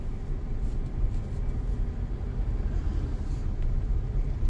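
Steady low rumble of a car heard from inside the cabin, engine and road noise with no other clear event.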